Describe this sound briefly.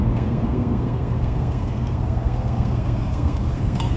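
Steady low rumble of outdoor street noise, with a low hum held through most of it.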